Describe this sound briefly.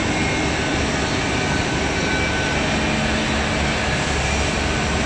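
Machine-shop equipment running: a steady mechanical drone with a low hum, from the CNC machine, its coolant pump and the tramp oil separator.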